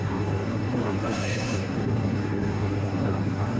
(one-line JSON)
{"title": "Baltijaam meat market sounds 2, Tallinn", "date": "2011-04-19 14:30:00", "description": "sounds of the Baltijaam meat market", "latitude": "59.44", "longitude": "24.73", "altitude": "18", "timezone": "Europe/Tallinn"}